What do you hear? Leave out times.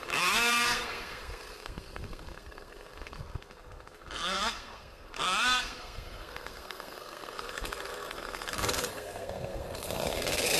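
RCMAX 90cc two-stroke petrol engine in a large-scale HPI Baja RC buggy, revving hard in bursts and dropping back as the car makes speed passes, its pitch sweeping up and down.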